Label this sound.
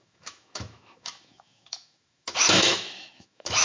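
brad nailer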